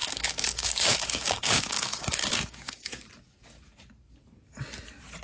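Foil Pokémon card booster pack wrapper being torn open and crinkled in the hands, a dense run of tearing and crackling that stops about two and a half seconds in.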